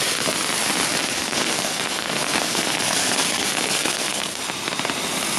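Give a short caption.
BP30S Glow Party stick fountains, several pushed into the ground and burning at once, giving off a steady hissing and crackling as they spray sparks.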